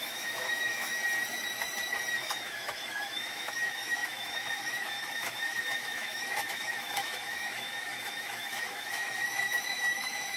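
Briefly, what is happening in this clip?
Stand mixer motor spinning up and running a metal grain-mill attachment at full speed, grinding dry mesquite pods into flour. The motor gives a steady high whine over the grinding.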